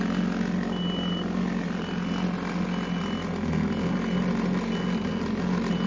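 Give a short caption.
A 2004 Kawasaki STX-15F jet ski's four-stroke four-cylinder engine running steadily out of the water while its cooling system is flushed with RV antifreeze.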